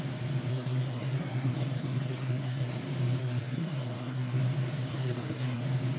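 Steady low mechanical hum with a few steady higher tones over it, unchanging throughout.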